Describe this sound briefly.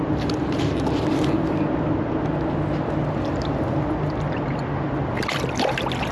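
A striped bass being released by hand at the side of a kayak.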